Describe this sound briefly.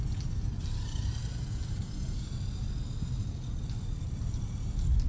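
Small electric motor and gears of a Tamiya Dual Rider RC trike whining, rising and falling in pitch again and again as it speeds up and slows. Under it runs a steady low rumble.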